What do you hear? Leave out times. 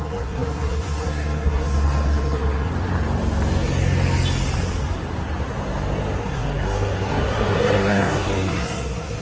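City road traffic.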